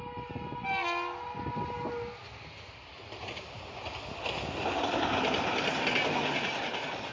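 Train horn sounding for about two and a half seconds, then a train rushing past with wheel clatter that swells and fades away near the end.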